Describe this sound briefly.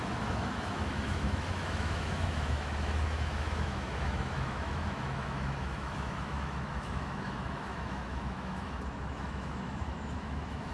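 Hong Kong double-decker electric tram running along its street track, heard from on board: a steady rumble of wheels on rail and running gear, with road traffic around it.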